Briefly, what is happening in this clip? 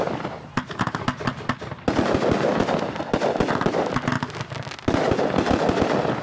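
Aerial fireworks going off in rapid volleys.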